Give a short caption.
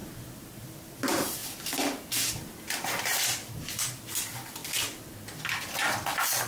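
Paper leaflets, small plastic bags and a cardboard box being handled and set down on a table: irregular rustles, crinkles and light taps.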